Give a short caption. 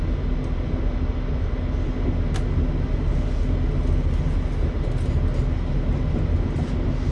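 Train running, heard from inside the front car: a steady rumble of wheels on rail with occasional faint clicks.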